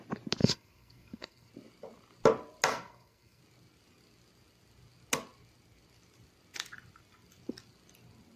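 Raw eggs being cracked open over a shaker cup: a handful of short taps and clicks of shell, the loudest pair about two seconds in, then a few single sharp clicks later on.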